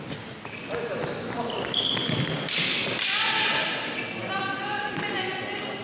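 Light knocks and taps of wooden canes and fighters' footsteps on a sports-hall floor during a canne de combat bout, followed about three seconds in by a short noisy burst and a raised voice calling out.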